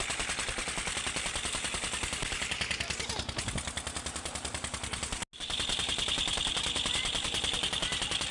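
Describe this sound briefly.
A tubewell pump engine running with a rapid, even chugging, over the rush of water gushing from its outlet pipe.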